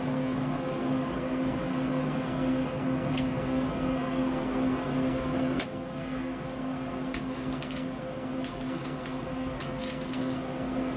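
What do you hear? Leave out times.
A few quick taps of a chipping hammer on the steel plate.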